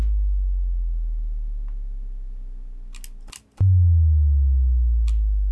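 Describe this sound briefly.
Serum sub-boom.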